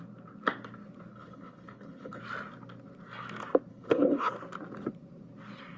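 Cardboard packaging and flat parts sheets of a model coaster kit being handled and unpacked: rustling and scraping with a few sharp taps and clicks.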